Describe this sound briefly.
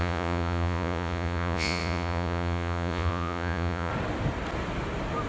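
Escalator and indoor walkway ambience.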